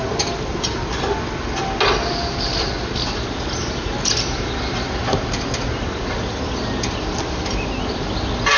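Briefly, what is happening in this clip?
Scattered sharp knocks and clicks from a rainwater downpipe being fitted by hand.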